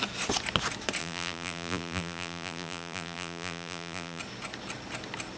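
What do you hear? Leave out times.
A clock ticking quickly and evenly.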